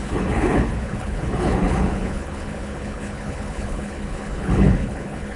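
Steady low hum from a hall's microphone and sound system, with a few brief indistinct noises about a half, one and a half and four and a half seconds in.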